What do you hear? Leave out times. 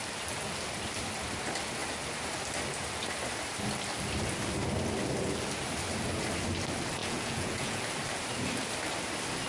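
Steady heavy rain falling throughout.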